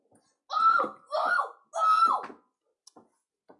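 A child's voice making three short, high-pitched calls in a row, each held on one pitch and dropping at the end, followed by a few faint clicks.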